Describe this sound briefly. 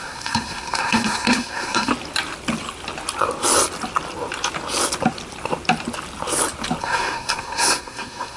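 Rice vermicelli noodles being slurped and chewed fast, with wet sucking and smacking, and chopsticks clicking against stainless-steel platters.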